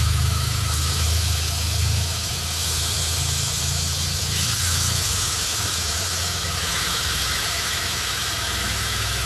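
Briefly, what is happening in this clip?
Marinated beef sizzling as it fries in melted butter and olive oil in a pot, a steady hiss.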